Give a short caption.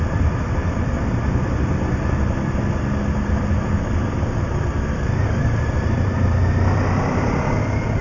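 Motorcycle engine running while riding, over a steady low rumble of wind and road noise.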